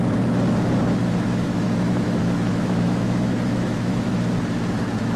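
Steady low drone of aircraft engines passing over, with no change in pitch.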